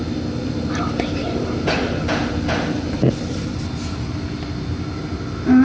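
Hushed whispering over a steady low hum, with one sharp knock about three seconds in.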